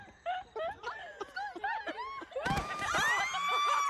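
Excited human voices calling out in short rising-and-falling cries, then a thud a little past halfway and a long high scream that rises and holds.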